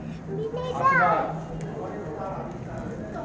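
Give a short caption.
People's voices.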